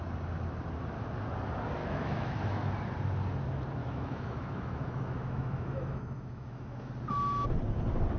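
City transit bus pulling in and running with a steady low engine drone, the noise swelling as it passes close. A short high beep sounds about six and a half seconds in.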